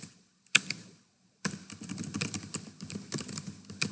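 Computer keyboard typing: a single sharp click under a second in, then a quick, dense run of keystrokes from about one and a half seconds in.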